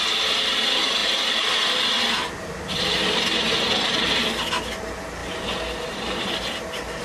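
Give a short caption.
Turning tool cutting into spinning monkey pod wood on a wood lathe, a steady scraping as it hollows a small recess at the center of the platter's bottom, with the lathe running beneath.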